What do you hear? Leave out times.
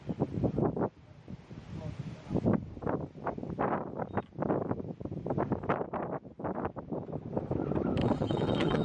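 Gusty wind buffeting the microphone.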